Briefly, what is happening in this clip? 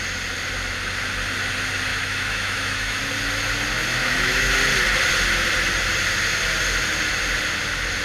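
2013 Arctic Cat XF 1100 Turbo snowmobile's stock turbocharged three-cylinder four-stroke engine running on the trail, its pitch climbing several times as the throttle is opened and dropping as it is eased.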